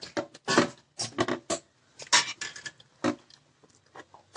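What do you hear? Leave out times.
A hand mixing coarse ground cashew and fried coconut in a steel plate, giving irregular gritty crunches and scrapes of crumbs against the metal.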